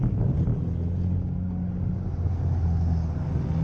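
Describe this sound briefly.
Enduro race car engines running at speed on the track, heard from trackside, with pitch rising as they accelerate.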